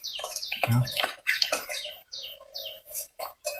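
Small birds chirping, short high downward chirps repeated two or three times a second.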